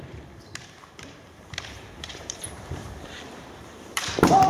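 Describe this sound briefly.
Kendo fencers' bamboo shinai giving scattered light taps.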